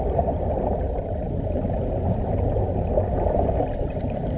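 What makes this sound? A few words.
underwater bubbles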